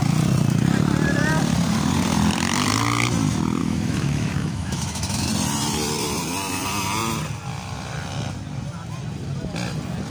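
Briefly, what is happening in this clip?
Several 150cc-class motocross dirt bikes racing on a dirt track, their engines revving up and down as riders pass and pull away, pitch rising and falling with overlapping bikes. Crowd voices chatter underneath.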